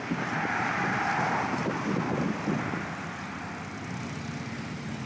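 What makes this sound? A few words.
road traffic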